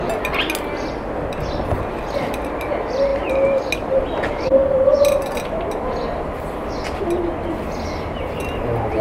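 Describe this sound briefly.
A dove cooing in short low notes, a few at a time, with small birds chirping and a few light clinks of glassware.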